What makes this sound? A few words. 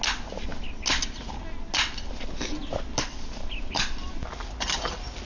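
hoe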